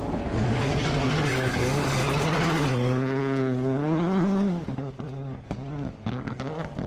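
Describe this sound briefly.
Rally car engines at full throttle on a gravel stage, the pitch climbing and dropping back several times as the cars accelerate through the gears.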